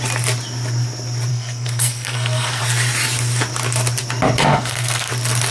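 Plastic air-column packaging crinkling as it is handled and cut with scissors, with a couple of sharp snips about four seconds in. A steady low hum runs underneath.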